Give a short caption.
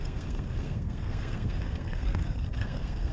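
Wind buffeting the camera microphone as a downhill mountain bike runs fast down a dry dirt and gravel trail. Tyre rumble runs under it, with frequent short clicks and rattles from the bike over the rough ground.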